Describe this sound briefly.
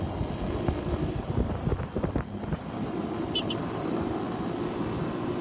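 Suzuki Raider 150's carburetted single-cylinder motorcycle engine running under way, its pitch shifting with the throttle, mixed with wind on the microphone.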